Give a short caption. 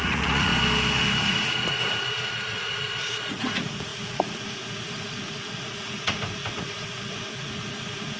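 Canon iR 2206 photocopier running a copy job.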